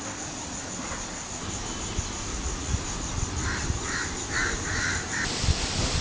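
A crow cawing four times in quick succession about three and a half seconds in, over the steady high drone of insects.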